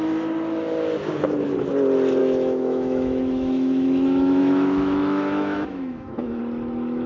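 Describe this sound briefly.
Historic racing cars at full throttle on a long straight, several engines one after another, their pitch climbing through the gears and dropping as each car goes past.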